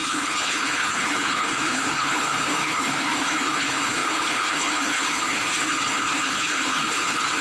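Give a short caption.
Vertical band sawmill running and sawing a log lengthwise into boards: a steady, continuous machine noise from the band blade cutting through the wood.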